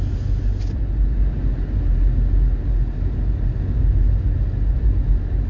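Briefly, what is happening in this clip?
Car driving at road speed, heard from inside the cabin: a steady low rumble of engine and tyres on asphalt.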